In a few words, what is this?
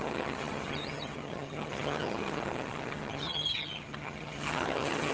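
waves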